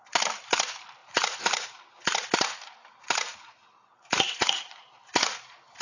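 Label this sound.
air rifle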